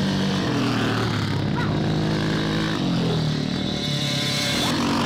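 Off-road race motorcycle engine running hard along a sandy desert track, its note dropping in steps twice and rising again near the end.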